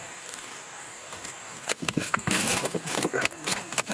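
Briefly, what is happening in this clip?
A steady, high-pitched insect drone runs throughout.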